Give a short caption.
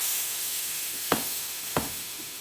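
Soy sauce poured into a hot frying pan of vegan sausages: a loud sizzle that flares up at once and slowly dies away as the liquid steams off.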